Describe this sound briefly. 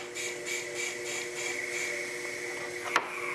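Compressed air hissing steadily from a 3D-printed 4cc compressed-air engine fed from a pressurised plastic bottle, with a few light clicks.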